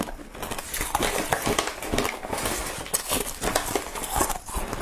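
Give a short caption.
Someone biting and chewing frost-covered ice, a steady run of crisp crunches and crackles as the ice and freezer frost break between the teeth.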